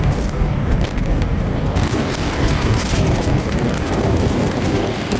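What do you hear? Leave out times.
Strong, gusty storm wind with rain on wet pavement, the wind buffeting the microphone.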